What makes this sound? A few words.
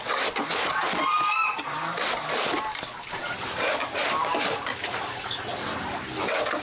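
knife chopping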